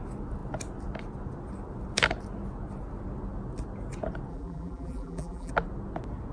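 Scissors snipping pieces of jerky dog treat: a few separate, crisp snips at irregular intervals, the loudest about two seconds in.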